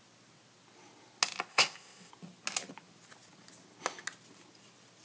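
Small sharp clicks and taps from handling a Maglite's bulb parts and a small plastic bulb case on a table: a close pair of clicks about one and a half seconds in, the louder one second, then single clicks near the middle and a pair near the end.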